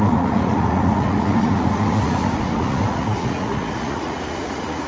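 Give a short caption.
Metro train running between stations, heard from inside the carriage.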